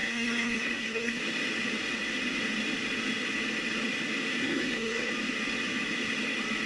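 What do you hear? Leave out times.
Whitewater river rapids rushing steadily, the continuous hiss of water churning over rocks.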